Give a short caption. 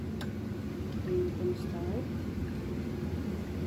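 A metal spoon clinks against a white ceramic bowl while stirring cornstarch into water.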